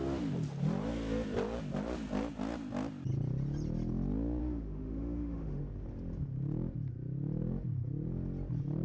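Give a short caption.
Polaris RZR XP 900 side-by-side's twin-cylinder engine under hard throttle while crawling up rock ledges.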